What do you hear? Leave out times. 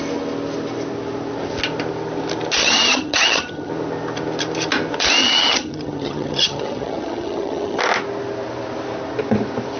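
Scattered clicks and clanks of metal engine parts being handled and set down as the oil pan comes off the block.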